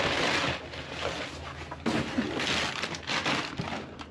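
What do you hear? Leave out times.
Plastic chip bags crinkling and cardboard rustling as they are rummaged through by hand. It is a continuous crackling with a few sharper crunches.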